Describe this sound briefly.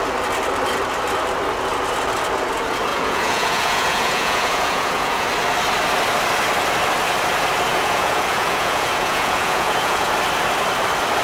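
Fortschritt E303 self-propelled mower running in the field, its engine and reciprocating cutter bar making a steady mechanical clatter inside the cab.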